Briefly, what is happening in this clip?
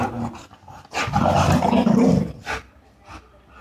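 Rottweiler 'talking': three drawn-out, loud vocal outbursts.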